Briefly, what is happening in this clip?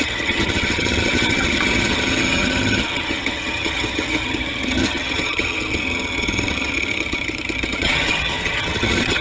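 Off-road motorcycle engine revving up and down as the bike is ridden hard along a dirt trail.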